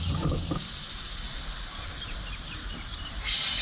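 Summer outdoor ambience with a steady high-pitched insect drone; a second, lower buzz joins near the end. A low hum stops just under a second in, and there is one sharp knock about half a second in.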